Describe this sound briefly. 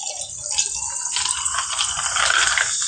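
Sprite, a lemon-lime soda, poured from a bottle into a glass jar packed with ice, splashing and fizzing.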